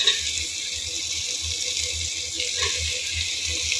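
Steady sizzling hiss from a pot of hot, oily masala as chopped bottle gourd and onion are dropped in.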